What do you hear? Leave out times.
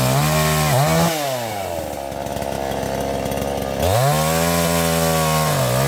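Gasoline chainsaw being pull-started.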